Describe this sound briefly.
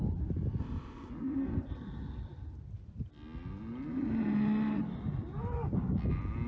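Beef cattle mooing: several low calls one after another.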